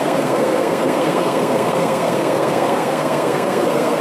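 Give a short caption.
Fast, shallow stream rushing steadily down a narrow wooden-walled channel, an even, unbroken sound of running water.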